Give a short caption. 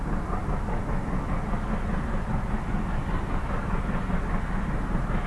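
BR(W) 94xx-class pannier tank steam locomotive No. 9466 working up a gradient with its train, heard from a long way off.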